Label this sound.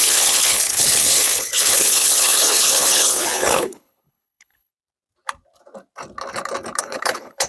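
power tool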